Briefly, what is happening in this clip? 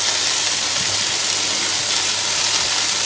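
Sliced onions, bell peppers and shredded red cabbage sizzling in a hot wok, stirred with a spatula, with a few short knocks of the spatula against the pan.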